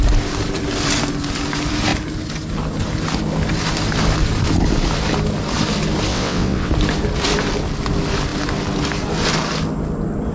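Footsteps pushing through dense kudzu vines, the leaves and stems rustling and crackling in irregular strokes, with a faint steady low hum underneath. The rustling eases about nine and a half seconds in.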